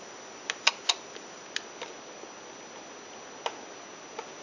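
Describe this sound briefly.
About a dozen sharp clicks at uneven intervals.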